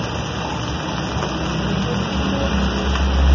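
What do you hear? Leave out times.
Egg, ham and cheese sizzling in oil in a small frying pan over a homemade alcohol can stove, a steady soft crackle.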